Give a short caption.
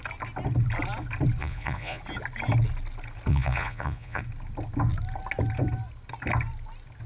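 Water slapping and sloshing against a plastic kayak hull as it is paddled, in irregular dull thumps and splashes. The sound is muffled by a GoPro's waterproof housing.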